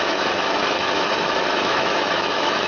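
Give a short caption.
Small flat-die animal feed pellet mill driven by an electric motor, running under load as it presses grain feed into pellets. A loud, steady mechanical drone that does not change.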